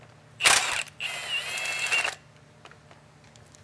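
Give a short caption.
Power tool spinning out transmission bolts on a Dodge diesel truck.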